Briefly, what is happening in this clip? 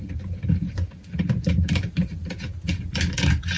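Screwdriver turning out the screws of an Uzi's metal grip frame: scattered small metallic clicks and scrapes over low handling bumps.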